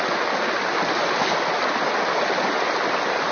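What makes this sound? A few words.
river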